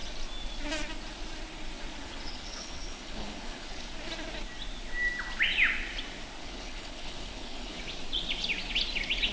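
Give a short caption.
Outdoor bush ambience of insects buzzing, with short bird chirps and calls scattered throughout.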